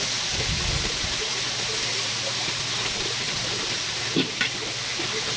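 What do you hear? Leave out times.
Marinated chicken fillets sizzling steadily on an electric grill plate, with occasional knocks and clicks of metal tongs as the pieces are turned.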